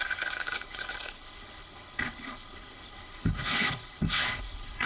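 Plastic handle being worked into the head of a small wire-pin pet slicker brush: rhythmic squeaky rubbing of plastic for about the first second, then a click, two scraping pushes with dull knocks, and two sharp, loud clicks near the end.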